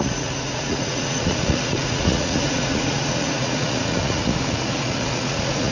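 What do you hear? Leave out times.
Chevy 4.8-liter V8 idling with a steady hum: a truck that has a multi-cylinder misfire code.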